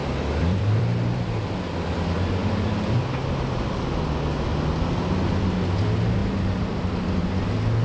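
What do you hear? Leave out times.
A car engine running.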